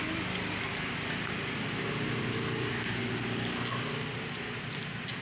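Steady low engine drone with a few faint scattered clicks.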